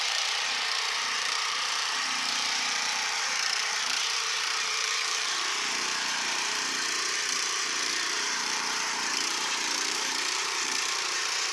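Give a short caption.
A small walk-behind Ogawa rotary tiller running under load, its engine driving the tines through dry soil and stubble with a dense clatter of thrown clods. The engine note shifts a few times as it works.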